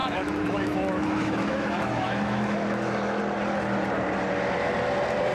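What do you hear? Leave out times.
Several vintage-class dirt-track race cars running at speed on the oval as they take the checkered flag. Their engine notes overlap and hold fairly steady, shifting in pitch as the cars come around.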